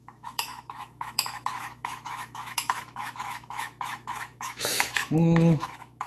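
A metal spoon stirring thin flour batter in a ceramic bowl: a fast, uneven run of clinks and scrapes against the bowl. A man's voice makes two short wordless sounds a little past halfway.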